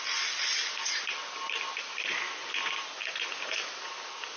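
Seed beads clicking and rattling in the spinning wooden bowl of a Beadalon Spin-N-Bead Junior bead spinner as a curved beading needle is held in them; irregular light ticks, several a second.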